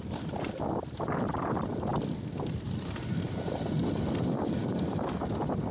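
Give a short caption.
Wind rushing over the microphone of a motorbike riding a rough, stony dirt road, with uneven knocks and rattles from the bumps.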